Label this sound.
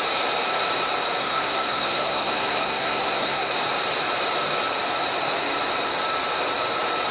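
jet engine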